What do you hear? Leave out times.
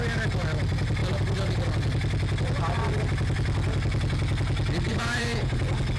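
Harley-Davidson X440's single-cylinder engine idling steadily close by, a loud even low drone, with people's voices over it.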